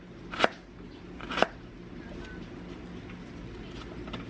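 Kitchen knife slicing carrots against a plastic cutting board: three sharp chops in the first two seconds, then a few lighter taps.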